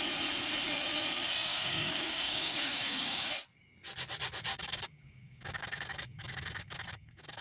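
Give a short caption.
Mini rotary grinder with a thin cut-off disc cutting a small hand-held piece.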